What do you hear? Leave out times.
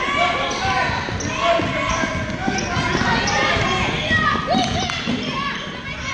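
A basketball being dribbled and bouncing on a hardwood gym floor during play, the thuds echoing in the large hall, with many voices of players and spectators.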